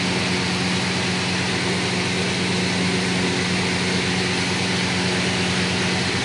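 Steady low hum over a constant hiss: room tone.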